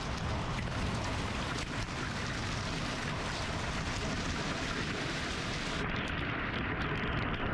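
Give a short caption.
Strong storm wind rumbling on the microphone.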